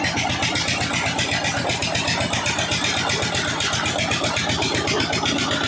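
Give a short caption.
Old stationary diesel engine running steadily with an even, rapid beat, driving a belt-driven tube-well pump. Water gushes from the pump's discharge pipe into a channel.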